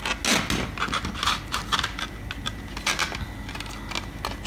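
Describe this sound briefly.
Plastic CD jewel case being handled: scattered clicks and taps as it is turned over and set down on the floor.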